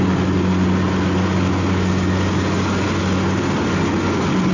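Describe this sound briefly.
Kubota DC-70 rice combine harvester's diesel engine running steadily under load as it cuts and threshes rice, a continuous low hum with mechanical noise over it.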